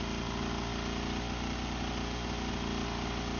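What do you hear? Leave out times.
Small gasoline string-trimmer engine running steadily at speed, driving a car alternator as a 12 V battery-charging generator.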